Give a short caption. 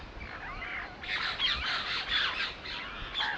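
Birds chirping and calling: many short chirps in quick clusters, with brief lulls between bouts.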